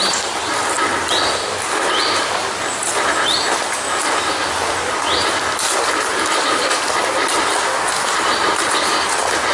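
Footsteps walking at a steady pace on a grass path strewn with leaves. Short rising high chirps repeat about once a second through the first half.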